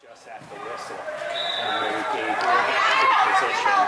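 Indistinct voices of lacrosse players calling out during practice on an indoor turf field, fading in over the first second or so and growing louder near the end. A brief high steady tone sounds about one and a half seconds in.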